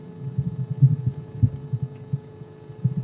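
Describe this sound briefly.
Steady electrical hum from a public-address system, with irregular low thumps and rumbling over it, like a podium microphone being handled.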